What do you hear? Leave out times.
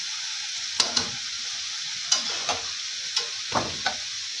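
Jalebi batter deep-frying in hot oil in a steel pan.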